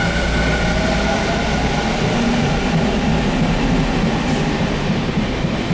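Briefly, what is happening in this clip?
Electric subway train departing an underground platform.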